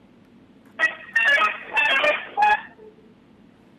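Garbled, beeping sound over a telephone line: from about a second in, a run of four or five loud bursts lasting about two seconds, each made of short tones jumping about in pitch.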